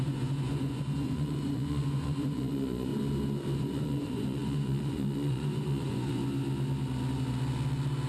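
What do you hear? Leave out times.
Quadcopter's brushless motors and propellers, heard from a camera on the frame: a faint low hum.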